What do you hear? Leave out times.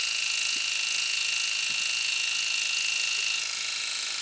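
Electric pet clippers running steadily as they shave mats from a Persian cat's coat: a constant buzz with a high whine.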